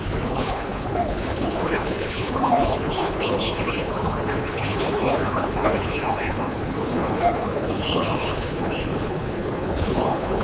Nova Gorica, Slovenija, Kulandija - Avtomati